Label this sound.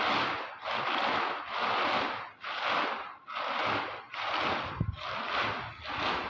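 plastic bag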